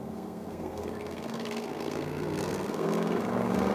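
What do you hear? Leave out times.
Cunningham C-4R's Chrysler Hemi V8 driving past, its note building and rising in pitch as the car accelerates. It makes two hard pulls with a brief dip between them.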